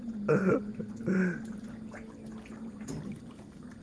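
Light splashing and sloshing of water as a hooked fish struggles at the surface. Two brief louder noises stand out in the first second and a half, over a faint steady hum.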